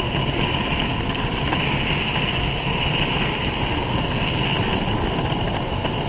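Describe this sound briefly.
Model Class 08 diesel shunter hauling a transfer freight along the track: a steady high whine from its small electric motor and gears over the rumble of wagon wheels on the rails, heard close up from on board the train.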